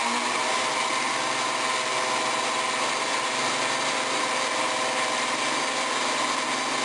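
Countertop blender motor running steadily at full speed, mixing milk and chocolate protein powder.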